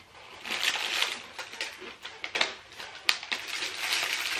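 Clear plastic cookie wrapper and paper bag crinkling and rustling as a sleeve of crisp cookies is handled and slid back into the bag, with small clicks throughout and the loudest rustle near the end.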